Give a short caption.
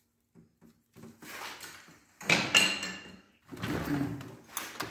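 Ceramic wall tiles being pried and pulled off by hand, the tile and its adhesive scraping and cracking away from the wall in several irregular bursts.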